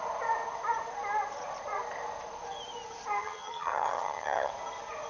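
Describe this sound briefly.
Hunting dogs baying and barking in a continuous ragged chorus.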